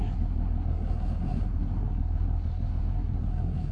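Kawasaki Z800's inline-four engine running steadily at a low, even idle.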